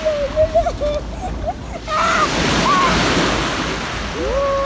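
Small waves breaking and washing onto a pebble shore, swelling and fading in slow surges, with the loudest surge a couple of seconds in. Short, high, wavering calls sound faintly over the surf.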